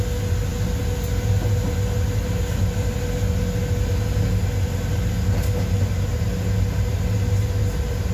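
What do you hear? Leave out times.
ET22 electric freight locomotive under way, heard from inside its cab.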